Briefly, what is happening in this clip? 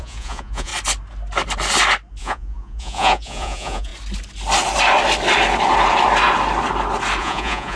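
Can of expanding foam filler spraying foam into a hollow crayfish shell.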